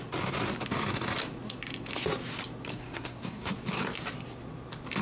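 A subscription box being opened by hand and its paper packing rustled and crinkled, in irregular bursts.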